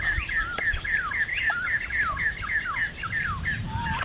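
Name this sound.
bird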